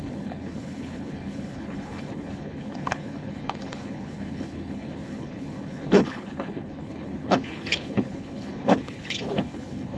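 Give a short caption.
Road and engine rumble inside a vehicle on a gravel road, with a scattering of sharp knocks.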